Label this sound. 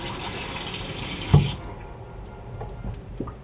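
faucet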